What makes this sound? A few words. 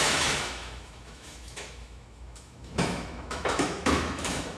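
suitcase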